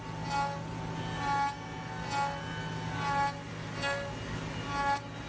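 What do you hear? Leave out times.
Changfeng CF-MASTERT2-28 5-axis CNC router machining a wooden workpiece.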